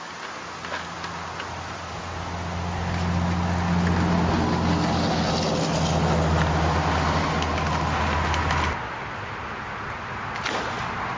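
A motor engine's low hum, steady in pitch, growing louder over several seconds and stopping abruptly about nine seconds in, over a steady rush of noise, with a few sharp knocks.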